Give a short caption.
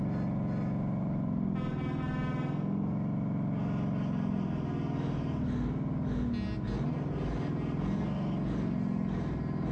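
Heavy diesel truck engine running under way at low speed, its pitch rising and falling with the revs.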